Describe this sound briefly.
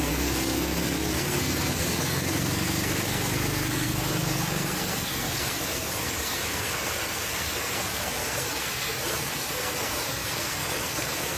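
Shallow stream water running steadily.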